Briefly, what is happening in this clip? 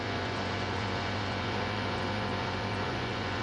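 Small boat outboard motor running steadily at constant speed.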